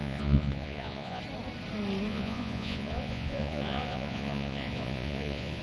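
Indistinct background voices of people nearby over a steady low outdoor rumble, with a brief bump about half a second in.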